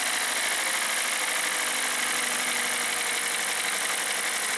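A 2016 Hyundai Tucson's 2-litre four-cylinder engine idling steadily with the knock the owner complained of, which the mechanic says sounds very much like piston slap.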